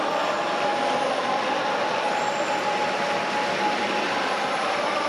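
Steady din of a large ballpark crowd.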